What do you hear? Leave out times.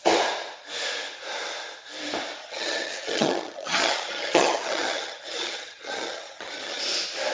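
Heavy breathing of a man doing burpees, with repeated thuds of bare hands and feet landing on a floor mat at each rep.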